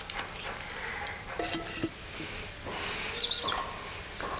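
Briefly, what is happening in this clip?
Small birds chirping a few times, over scattered light clinks and knocks as an enamel pot is set on a stove's metal grate and handled.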